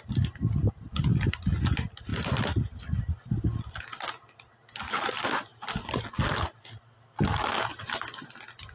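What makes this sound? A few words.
snack bag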